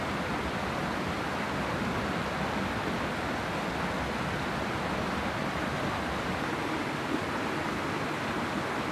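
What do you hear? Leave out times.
Rocky mountain stream rushing and tumbling over boulders in a steady rush of water.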